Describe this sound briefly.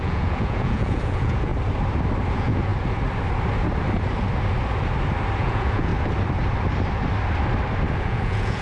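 Wind rushing steadily over a bicycle-mounted camera's microphone while the bike moves at speed: a constant low rumble with hiss above it.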